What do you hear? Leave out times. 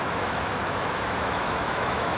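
ET2 electric multiple unit passing at close range.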